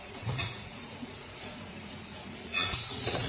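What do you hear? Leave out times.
Automatic cap assembly machine running: a steady mechanical hum with sharp clicks now and then from its indexing heads.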